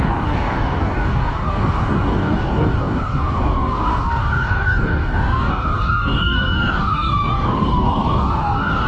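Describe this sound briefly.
Emergency vehicle siren heard over steady wind and road noise from riding.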